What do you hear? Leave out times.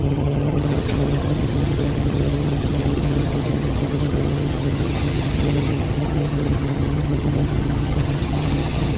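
Sampo-Rosenlew 2055 combine harvester running steadily as it cuts and threshes barley: a constant low engine drone with the machine's rushing mechanical noise over it.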